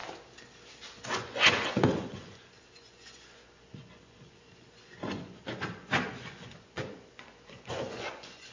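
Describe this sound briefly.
Wooden mallet striking a glued sliding-dovetail joint in wood to drive it home.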